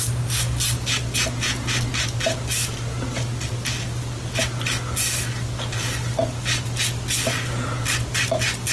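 Double-edge safety razor with a Gillette 7 O'Clock Sharp Edge blade scraping through lathered stubble on the chin and neck. Faint short rasping strokes come in quick runs with brief pauses between them.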